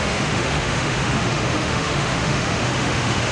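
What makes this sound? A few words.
waterfall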